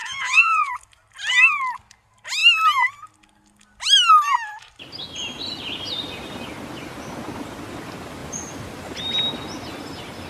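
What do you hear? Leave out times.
A run of farm-animal sounds.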